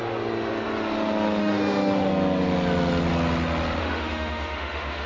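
An aircraft flying past. Its engine tone drops in pitch as it goes by and is loudest one and a half to two and a half seconds in, over a steady low throb.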